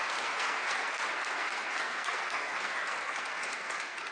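Audience in a hall applauding, a dense steady clapping that fades away near the end.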